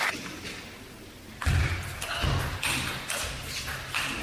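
Table tennis rally starting: two low thuds, then the celluloid ball clicking sharply off bats and table about twice a second.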